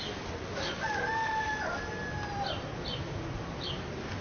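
A rooster crowing once, about a second in: a single held call lasting under two seconds, with a few short high chirps around it.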